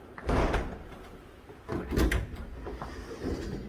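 A refrigerator door is shut with one loud knock about half a second in. A few softer clunks follow around two seconds in as a pantry door is opened.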